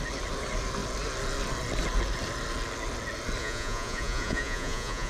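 Electric trial motorcycle being ridden downhill over grass, heard from a helmet camera: a steady rumble of wind and bumps on the microphone, with a faint high whine.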